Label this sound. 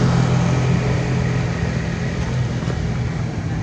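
vehicle engine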